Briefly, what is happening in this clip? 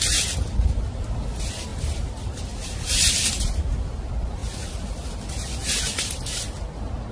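Footsteps crunching through dry fallen leaves.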